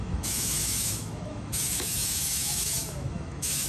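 Three bursts of hissing spray: the first two each about a second long, the last one shorter and near the end, over a low steady hum.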